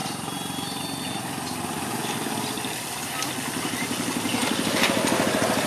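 A distant engine running, a low pulsing drone that grows louder in the second half.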